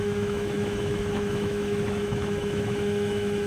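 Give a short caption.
A Suzuki 15 hp outboard motor running hard under way on a power test, its pitch steady.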